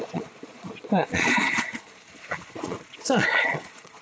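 Bubble wrap rustling and crinkling in irregular short crackles as it is handled and pulled open.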